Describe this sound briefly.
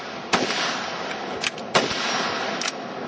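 A line of AR-15-style carbines firing rapidly together, the shots overlapping into a continuous crackle.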